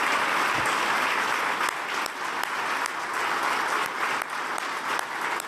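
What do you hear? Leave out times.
Crowd applauding steadily.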